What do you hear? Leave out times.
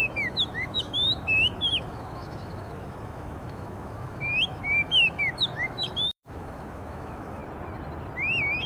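Oriental magpie-robin singing.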